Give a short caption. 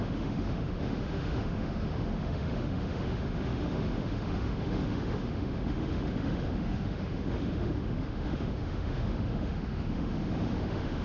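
Steady wind rush on the microphone of a moving car, mixed with road and tyre noise, deepest in the low end and without let-up.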